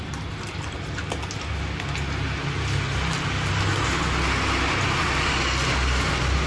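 A passing vehicle's rumble and road noise swell to a peak about five and a half seconds in, then ease. Under it, dogs crunch dry kibble off a tiled floor, heard as a few small clicks.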